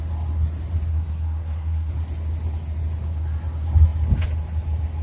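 Steady low rumble of road and engine noise inside a moving vehicle's cab on the highway, with a couple of light clicks.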